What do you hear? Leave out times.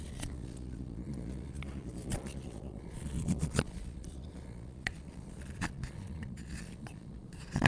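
Carving knife paring shavings from an alder spoon blank: a run of short, crisp slicing cuts and scrapes, a few louder ones later on.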